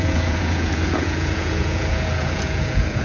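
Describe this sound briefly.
An engine running steadily: a low, even hum under a background hiss.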